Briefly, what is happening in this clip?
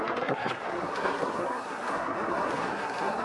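Steady rush of wind over the camera microphone of a skier moving downhill at speed, mixed with the scraping hiss of skis on packed snow.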